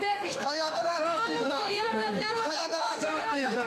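Several people talking over one another in a heated argument, their voices overlapping throughout.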